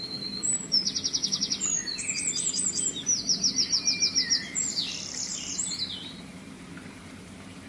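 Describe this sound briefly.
Songbird singing high chirps and fast trills in bursts.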